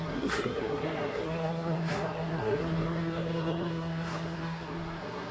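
A steady low hum, with quiet talking over it and a few soft hissing consonants.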